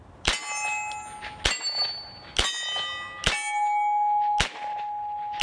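Six revolver shots from a 1994 Colt Python .357 Magnum with a 6-inch barrel, fired double action about a second apart. After each shot a steel plate target rings with a clear, steady tone, and the pitch differs from plate to plate as the hits ring out.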